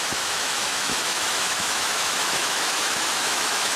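Mountain brook cascading over granite ledges in a small waterfall: a steady rush of falling water, getting a little louder over the few seconds.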